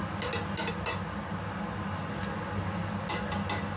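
Metal ladle clinking and scraping against a plate and the rim of a soup pot as seasonings are pushed into the soup and stirred: a quick run of sharp clinks in the first second and three more near the end, over a steady low hum.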